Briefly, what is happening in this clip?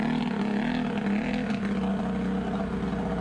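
Mini jet boat's three-cylinder two-stroke engine running steadily under way, its pitch swelling and dipping several times with the throttle, over the rush of water from the jet.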